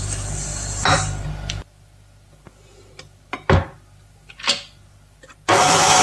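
KitchenAid Artisan stand mixer's motor running steadily as its dough hook kneads bread dough in the steel bowl; the sound comes in suddenly near the end. Before it, a low hum and a few short knocks.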